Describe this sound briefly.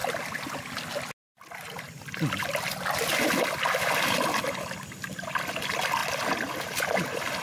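Hands sloshing and splashing through shallow muddy water while groping in the mud for fish.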